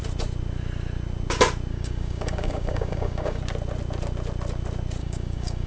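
Clear plastic salad container being handled and opened: a sharp plastic snap about one and a half seconds in, then lighter clicks and crinkles, over a steady low hum.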